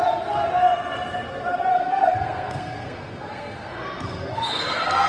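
Volleyball in a gym: players and spectators shouting and cheering in drawn-out calls as points are won, near the start and again near the end, with the ball being struck in between. The echo of a large hall.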